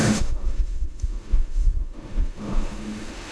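A low, uneven rumble with irregular soft thumps and nothing higher in pitch, loudest around the middle.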